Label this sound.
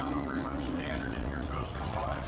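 tram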